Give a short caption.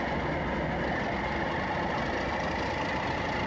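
Class 37 diesel-electric locomotive's engine running steadily at close range, with a steady high whine over the engine note.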